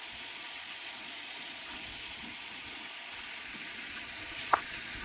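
Steady outdoor hiss, with a few sharp clicks about four and a half seconds in and some low handling rumble near the end as a cast net is gathered and laid down.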